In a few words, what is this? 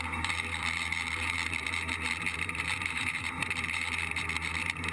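drone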